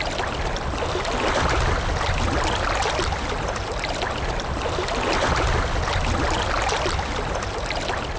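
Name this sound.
water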